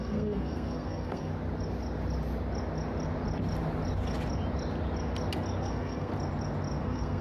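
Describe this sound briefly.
Crickets chirping at night: a steady run of evenly spaced high chirps over a low, steady hum, with a few faint clicks.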